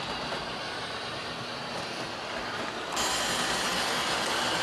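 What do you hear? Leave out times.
Roco H0-scale TEE RAm 'Edelweiss' diesel railcar model running along its track, its ESU sound decoder playing a diesel engine sound through the onboard speaker.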